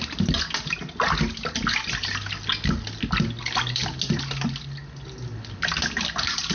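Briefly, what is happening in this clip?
Water splashing and sloshing as hands rub and turn raw chicken wings in a stainless steel bowl of water, rinsing them with lemon and vinegar.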